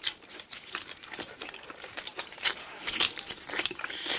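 Close-up eating sounds: irregular mouth clicks, smacks and sucking as a man gnaws meat and marrow off a boiled beef shank bone.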